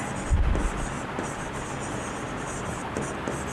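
Stylus writing on an interactive display's screen, a faint scratching and tapping over steady background hiss, with a brief low thump about half a second in.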